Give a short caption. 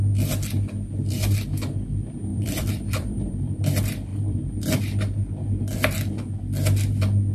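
Kitchen knife slicing a leek into thin rings on a wooden cutting board.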